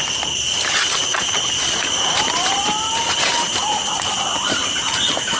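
Steady high-pitched drone of forest insects, with the crackle and snap of twigs and leaves underfoot as someone pushes through undergrowth. The snaps are loudest about half a second in. A brief rising whistle is heard about halfway through.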